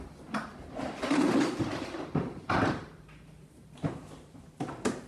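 Footsteps in socks on wooden stairs, irregular soft thuds, with a plastic crate knocking and rattling as it is carried up; the sharpest knock comes about two and a half seconds in.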